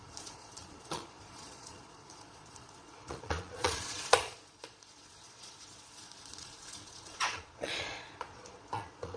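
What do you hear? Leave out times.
Scattered clicks and knocks from working a hinged metal countertop press: dough balls set on the plate, and the lid shut and pressed down.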